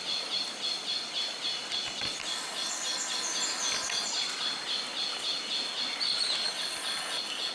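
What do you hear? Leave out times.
Natural forest ambience.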